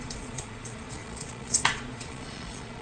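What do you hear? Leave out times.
Clear plastic card sleeves and top loaders being handled: a few light clicks and plastic rustles.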